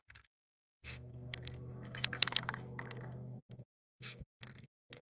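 Aerosol spray paint can in use: a few clicks, then a steady spray of about two and a half seconds with crackling clicks over it, followed by more scattered clicks.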